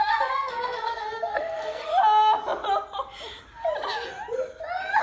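Children laughing and crying out with excitement, with one high held voice about two seconds in.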